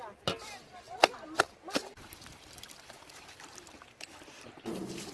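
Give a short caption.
Long-handled iron blade chopping green chillies in a steel bowl.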